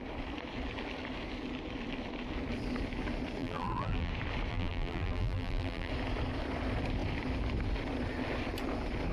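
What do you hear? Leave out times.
Mountain bike rolling fast over a dirt trail: tyre noise, small rattles from the bike, and wind buffeting the microphone.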